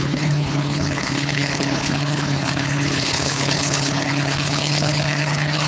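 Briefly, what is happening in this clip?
Small-block V8 engine of a 4x4 pulling truck held at high revs under load while it drags a weight-transfer sled.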